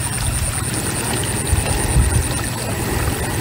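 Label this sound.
wind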